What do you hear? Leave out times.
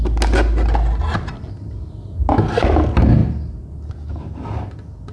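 Handling noises of a box and small plastic parts.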